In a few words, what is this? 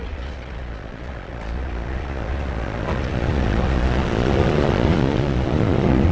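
motor scooter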